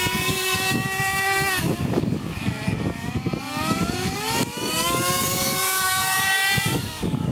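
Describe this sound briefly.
Two nitro RC cars' small two-stroke glow engines running at high revs. The pitch repeatedly climbs as they accelerate and drops off when the throttle is let go.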